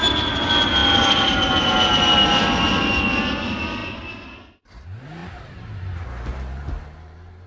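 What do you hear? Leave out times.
A jet airliner passing low on its landing approach.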